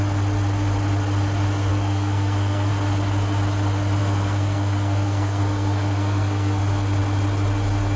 Foley, Street, Ventilation, Hum
Ambience, Background, Foley, Hum, Recording, Street, Vent